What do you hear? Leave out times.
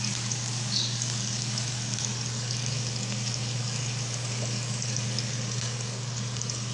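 Chopped aromatics sizzling steadily in hot oil in a nonstick frying pan.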